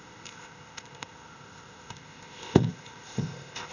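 Handling noise from a smartphone and its cardboard box: faint scattered clicks and taps, then a sharp knock about two-thirds of the way in as the phone is set down on the table, followed by a few lighter clicks near the end.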